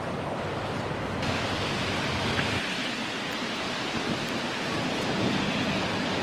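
Steady rushing wind noise on the camera microphone, with no distinct events; its tone shifts about one and a half seconds in and again near three seconds.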